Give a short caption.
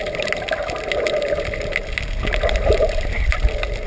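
Underwater water noise picked up through a GoPro's housing while snorkeling.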